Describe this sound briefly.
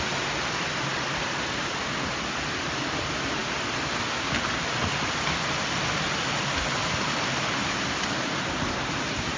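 A few faint taps.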